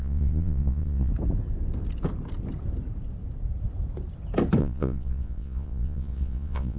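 Wind rumbling on the microphone of a kayak on open water, with water lapping and scattered small knocks on the hull. About four and a half seconds in there is a short, louder burst of sound.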